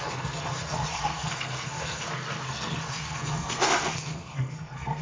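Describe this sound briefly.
Water pouring steadily out of a tipped glass aquarium into a bathtub, with a few knocks.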